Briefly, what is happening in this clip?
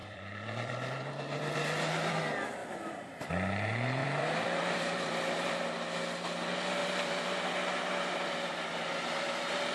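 An off-road 4x4's engine revving hard.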